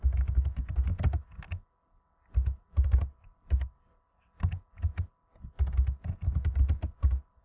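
Typing on a computer keyboard: quick runs of keystrokes with short pauses between them, each key landing with a dull thud.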